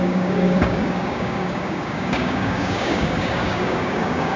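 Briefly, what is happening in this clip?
1999 Grassi Compact 160 sheet-to-board laminator running.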